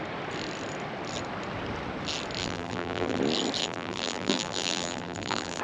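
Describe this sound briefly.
Steady rush of a flowing spring-fed stream.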